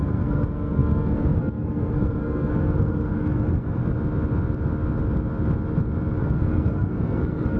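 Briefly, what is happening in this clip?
Yamaha MT-125's single-cylinder four-stroke engine running under way at cruising speed.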